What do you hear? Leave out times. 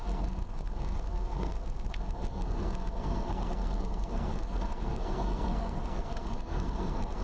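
Steady low rumble of a car driving on an unpaved dirt road, heard from inside the cabin: engine and tyre noise.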